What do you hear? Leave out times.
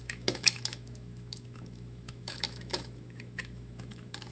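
Utility knife blade cutting into crumbly recycled soap: irregular, crisp crackles and crunches as chunks and crumbs break away, over a steady low hum.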